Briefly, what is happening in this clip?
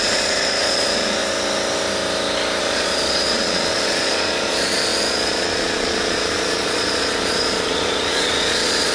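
Electric radio-controlled cars running on a track: a high motor and gear whine that rises and falls as they speed up and slow down, over a steady low hum.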